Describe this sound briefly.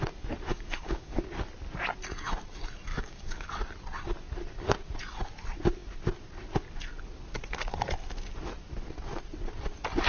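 Close-miked crunching of powdery freezer frost being bitten and chewed, a dense, continuous run of small crackling crunches.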